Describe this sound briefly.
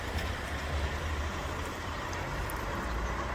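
Outdoor background noise with low rumbling wind on the microphone that rises and falls.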